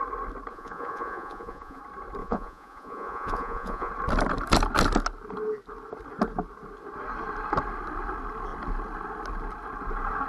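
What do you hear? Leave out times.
Mountain bike riding fast down a wet, muddy trail, heard from a camera mounted on the bike: a steady noise of tyres and air moving past, with sharp knocks and rattles as the bike hits bumps.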